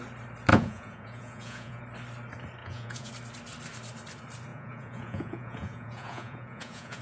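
Hands rubbing, with one sharp impact about half a second in, over a steady low hum.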